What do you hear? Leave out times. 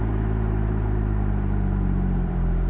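BMW M3 F80's twin-turbo straight-six running loud under throttle.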